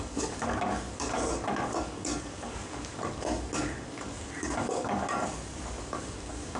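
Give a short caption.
Metal ladle stirring onion-tomato masala frying in a metal kadai: quick clicks and scrapes of metal on metal over a faint sizzle.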